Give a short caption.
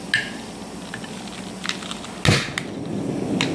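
A long utility lighter clicking as it is sparked to light the burner of a model Stirling engine, with three sharp clicks.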